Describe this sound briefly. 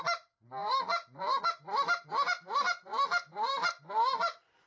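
Reed goose call blown in slow goose rhythm, moans and clucks with each note clean and breaking sharply upward in pitch.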